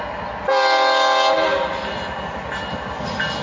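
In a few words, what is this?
train horn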